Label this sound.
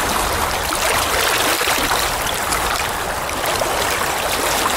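boat wake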